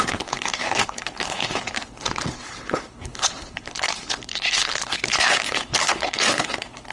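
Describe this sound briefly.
Foil trading-card pack wrappers crinkling and tearing as packs are handled and opened, in irregular bursts with short pauses between them.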